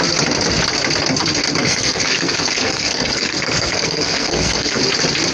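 Heavy hail pelting down, a dense, steady clatter of countless small impacts mixed with the hiss of rain.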